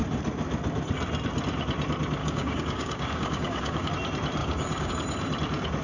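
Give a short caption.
Motor-driven sugarcane juicer running steadily, its steel rollers and gears crushing cane stalks fed through by hand, with a fast, even mechanical rattle.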